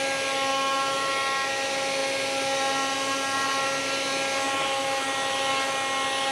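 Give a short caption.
Parkside 20V cordless oscillating multitool running with a triangular sanding pad and coarse 60-grit sandpaper, sanding a pine board with a steady buzzing hum. A vacuum cleaner draws the dust away through a hose on the tool.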